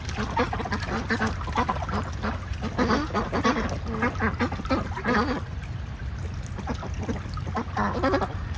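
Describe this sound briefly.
A flock of ducks, mallards among them, quacking again and again in short calls.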